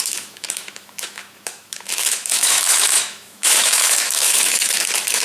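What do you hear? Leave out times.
Plastic bags of Lego pieces crinkling and rustling as they are handled and shaken. The sound comes in several bursts with short pauses between them.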